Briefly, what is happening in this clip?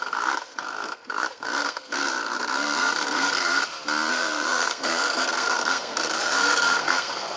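Sport ATV engine revving up and down as the quad is ridden over rough dirt. The throttle is opened and closed again and again, so the engine note keeps climbing and falling and cutting back.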